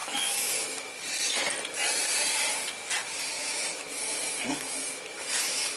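A man breathing hard and straining in repeated forceful, hissing breaths as he bends a 1/4-20 steel bolt by hand, with rubbing of his grip on the bolt.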